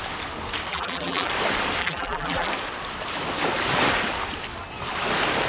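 Small waves washing onto a beach, the noise swelling and fading every second or two, with wind rumbling on the microphone.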